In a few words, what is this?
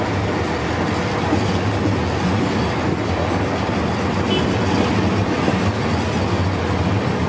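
train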